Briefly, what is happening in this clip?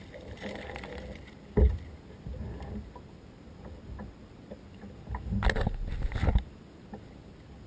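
Water splashing and sharp knocks against a plastic kayak's hull as a hooked redfish is brought alongside and scooped up in a landing net.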